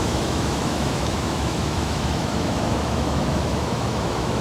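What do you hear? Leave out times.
Wind blowing across the microphone: a steady, even rushing noise, heaviest in the low end.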